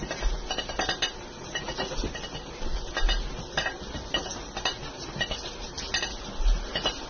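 A duck's bill tapping and clicking against a plate as it picks up peas: faint, irregular clicks.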